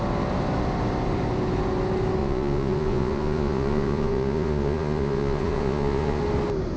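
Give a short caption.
Supercar engine under full-throttle acceleration, heard from inside the cabin: the engine note climbs steadily in each gear and drops back at each of several quick upshifts.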